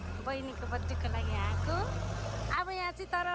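Voices talking over a loud, low, steady motor-vehicle engine rumble, which cuts off suddenly about two and a half seconds in.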